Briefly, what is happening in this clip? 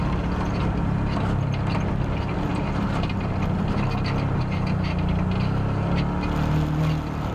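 Off-road side-by-side's engine running steadily as it drives along a rutted dirt trail, with frequent small knocks and rattles from the bumps.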